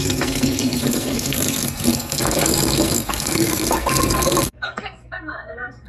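Kitchen faucet running steadily into a stainless steel sink. The water sound stops abruptly near the end.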